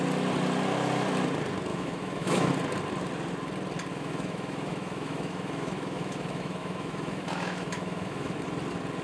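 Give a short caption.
Motorcycle engine swapped into a small vintage tractor, running steadily as the tractor drives along.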